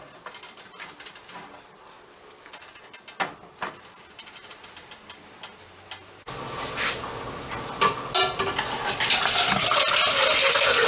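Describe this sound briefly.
Liquid poured from a saucepan through a metal strainer into a plastic pitcher.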